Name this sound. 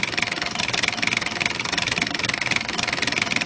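button presser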